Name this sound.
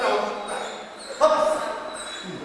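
dog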